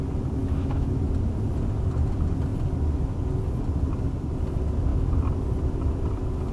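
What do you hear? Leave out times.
Steady low rumble of tyre and road noise inside the cabin of a Toyota Previa converted to electric drive, travelling on a snow-covered road with no engine running. A few faint steady tones sit above the rumble, with an occasional faint click.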